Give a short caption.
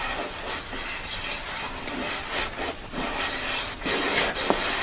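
Fingers scratching and rubbing on the bare soles of a woman's feet as they are tickled: an irregular rasping of skin on skin.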